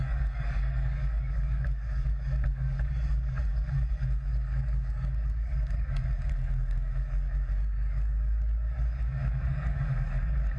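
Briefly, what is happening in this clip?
Sand rail's engine running steadily as the buggy is driven along, a continuous even drone with no pauses or changes in pace.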